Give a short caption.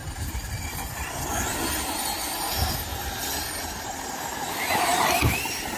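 Losi 5ive-T RC truck driving on sand, its Lehner brushless motor whining up and down with the throttle over the hiss of tyres churning sand.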